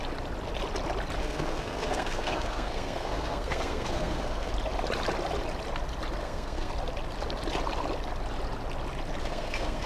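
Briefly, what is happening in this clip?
Steady rushing and splashing of harbour water at the quay edge, with a low rumble underneath.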